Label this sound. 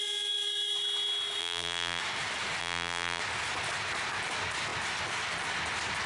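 horn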